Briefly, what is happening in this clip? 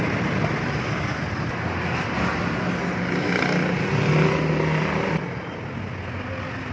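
Background road traffic: motor vehicles running past, the engine noise swelling and fading.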